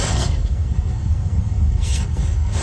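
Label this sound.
cardboard box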